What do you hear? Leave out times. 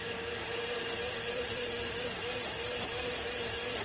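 Midea personal blender's motor running steadily under load, blending a smoothie, with a slightly wavering whine over a hiss.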